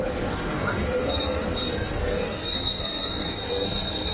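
Fiat Ferroviaria 4900-series tram running, heard from inside the passenger cabin: a steady rumble with a thin, high squeal held throughout and a lower whine that comes and goes.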